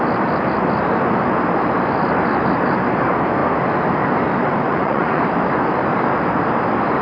Shuishang Ln., Puli Township - early morning
early morning
Zoom H2n MS+XY
Puli Township, 水上巷, 19 April